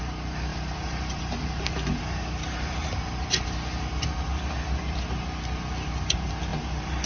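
A steady low mechanical hum, like a motor running, with a few faint light clicks from the metal pressure switch being turned by hand on its threaded nipple.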